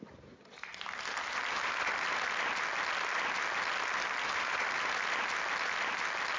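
Studio audience applauding. After about a second and a half of quiet, the clapping swells and then holds steady.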